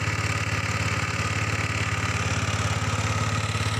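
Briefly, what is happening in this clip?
Motor of a small wooden river boat running steadily, holding one speed while the boat is under way.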